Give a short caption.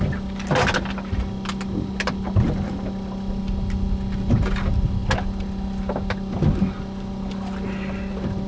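Fishing boat's engine running with a steady drone, with scattered knocks and clicks on deck.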